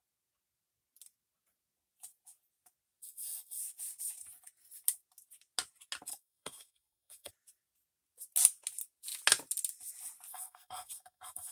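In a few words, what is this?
tape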